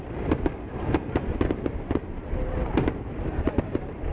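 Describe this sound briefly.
Aerial firework shells bursting overhead in quick succession.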